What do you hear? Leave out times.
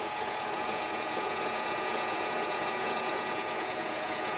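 Mini lathe running, its spindle turning while a boring bar bores out the centre hole of an aluminium pulley blank: a steady machine whine made of many tones.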